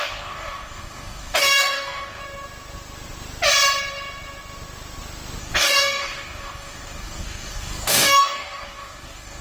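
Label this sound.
air horn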